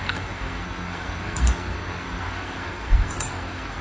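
Two computer mouse clicks about a second and a half apart, over a faint steady hum.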